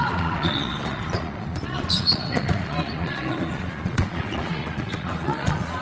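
Volleyball play: sharp slaps of hands and arms striking the ball, the loudest a little past the middle and another near the end, with a couple of brief high squeaks and players' voices in the background.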